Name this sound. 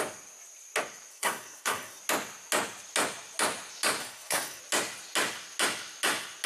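hammer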